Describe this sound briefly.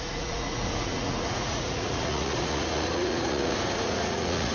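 Subaru Legacy B4 2.0GT's turbocharged EJ20 flat-four idling, heard at the twin exhaust tips.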